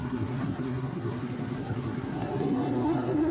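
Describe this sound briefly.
Passenger train running past along a station platform, a steady rumble of coaches and wheels on the rails.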